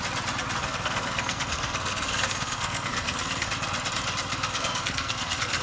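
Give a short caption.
Rebuilt rice harvester's engine running steadily.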